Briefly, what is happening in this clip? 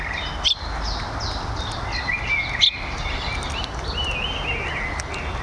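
Small songbirds chirping and calling again and again over a steady hum of outdoor background noise.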